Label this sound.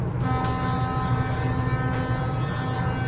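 electric toothbrush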